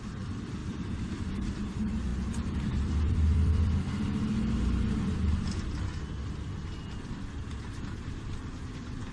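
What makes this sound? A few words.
bus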